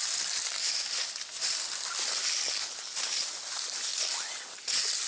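Leaves and undergrowth rustling and crunching close to the microphone as someone moves through brush, in uneven bursts.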